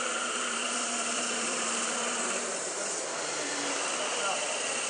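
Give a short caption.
Wood lathe running steadily with the spinning workpiece being worked by hand: a continuous hum and hiss whose pitch wavers slightly over the stretch.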